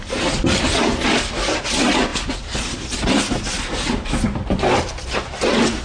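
A long-handled paintbrush loaded with black paint swishes across paper pinned to a wall in a string of quick strokes, with a sharp tap about half a second in.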